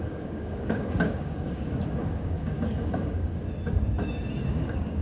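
PCC electric streetcar rolling along street track: a steady low rumble, two sharp knocks a little over half a second in, and a brief high whine about three and a half seconds in.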